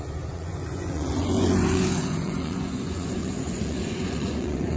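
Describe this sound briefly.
Predator-class dirt-track racing karts running laps, their small single-cylinder engines droning steadily.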